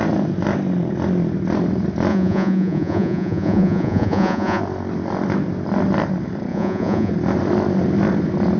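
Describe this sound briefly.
Suzuki Raider R150 motorcycle engines revving, the pitch wavering up and down, with many short sharp cracks over it.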